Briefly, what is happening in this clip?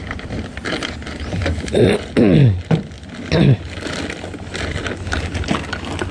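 Scattered light metallic clicks and taps of hand tools and excavator engine parts being handled.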